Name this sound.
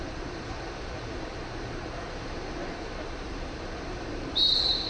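whistle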